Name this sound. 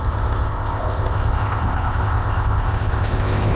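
heavy machinery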